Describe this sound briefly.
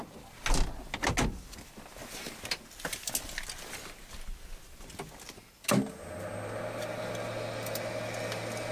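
Inside the cabin of a parked Britten-Norman Islander before engine start.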